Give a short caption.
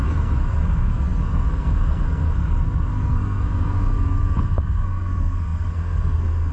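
BMW R1150GS Adventure's air-cooled boxer twin engine running at a steady cruising pace, heard mostly as a constant low rumble.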